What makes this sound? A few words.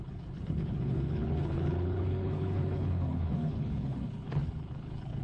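boat motor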